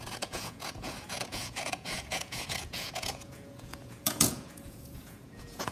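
Scissors cutting through a sheet of paper in a run of faint, irregular snips, then a single louder knock about four seconds in.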